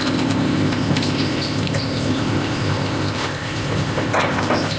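A steady low mechanical hum, with a short click about four seconds in.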